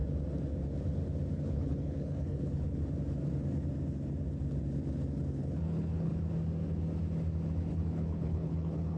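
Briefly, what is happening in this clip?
Engines of small nori-farming fishing boats running at speed as they pass, a steady engine note over the rush of water.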